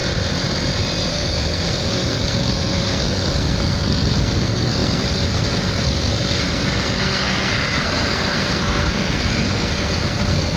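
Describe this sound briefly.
Motorcycle engine running steadily at cruising speed, heard from the rider's seat, with wind and road rush over it.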